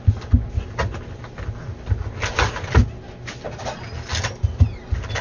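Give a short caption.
Foil trading-card packs and a cardboard card box being handled on a table.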